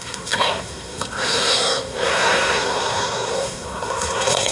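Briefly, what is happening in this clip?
A person slurping hot ramyeon broth from a spoon.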